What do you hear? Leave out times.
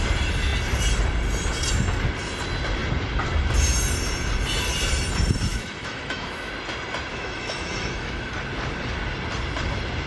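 Container freight train's wagons rolling past at speed: a steady rumble and clatter of wheels over the rails.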